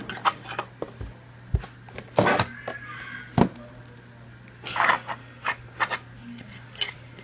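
Handling noise as a scale model airliner and its packaging are taken out and picked up: scattered clicks, taps and short rustles, over a steady low hum.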